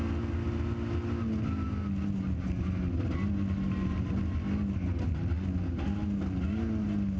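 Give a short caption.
Opel Corsa rally car's 1600cc four-cylinder engine at full load, heard from inside the cabin, its revs climbing and dropping sharply several times.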